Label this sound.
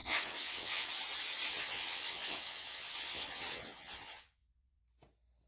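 spray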